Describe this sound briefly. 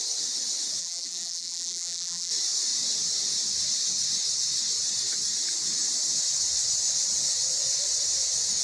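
Steady high-pitched hiss of an insect chorus, unchanging throughout.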